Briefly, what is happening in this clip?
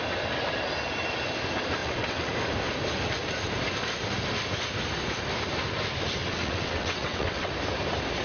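Freight train cars rolling past: a steady rumble of steel wheels on rail with a continuous run of clicks from the wheels over the rail joints.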